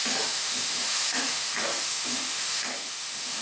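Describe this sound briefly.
Vegetables sizzling in an aluminium wok over a gas burner.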